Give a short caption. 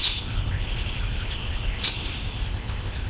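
Small birds calling in a marsh.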